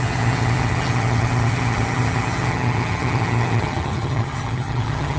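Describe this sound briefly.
Diesel engine of a rail-mounted track-relaying gantry machine running steadily.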